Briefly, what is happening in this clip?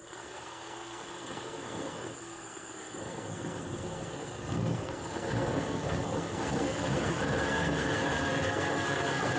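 Cordless drill with a diamond bit grinding into a stone countertop.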